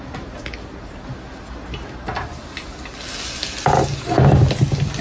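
A glass lid is lifted off a frying pan and set down with a couple of knocks about four seconds in. As the pan is uncovered, the turkey burgers frying in olive oil and butter sizzle.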